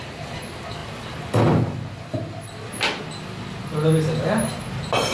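A loud knock about a second in, then a sharper, shorter one a second and a half later, over shop background noise, with voices talking near the end.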